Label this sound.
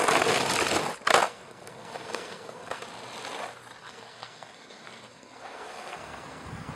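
longboard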